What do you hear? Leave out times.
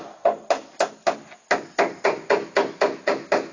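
Hand work on wood: two long rasping strokes.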